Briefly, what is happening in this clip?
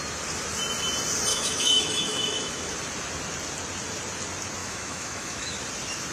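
Heavy rain on a city street with traffic: a steady hiss of rain and wet road noise under idling vehicles.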